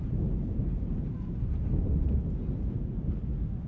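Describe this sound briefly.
Wind buffeting the microphone outdoors.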